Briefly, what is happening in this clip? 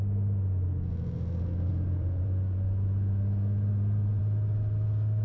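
New Flyer D40LFR diesel city bus heard on board while under way.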